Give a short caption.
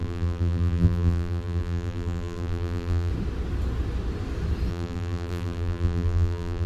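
Steady low rumble of a moving passenger train heard from inside the car: wheels running on the rails, swelling a little now and then.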